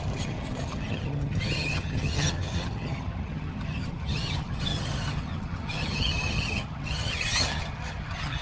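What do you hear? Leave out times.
Small electric RC crawler's motor and gearbox whining in short spurts as it climbs a dirt bank, under a steady rumble of wind on the microphone.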